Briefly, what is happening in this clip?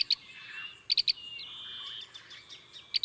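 Green bee-eaters calling: short, sharp, high chirps, some in quick trilling runs.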